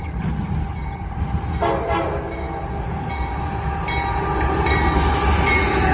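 Approaching CSX freight train with diesel locomotives rumbling as it passes close by. The locomotive horn starts sounding about one and a half seconds in and holds a steady chord.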